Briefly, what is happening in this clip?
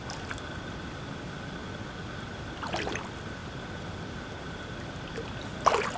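A person wading in shallow pond water.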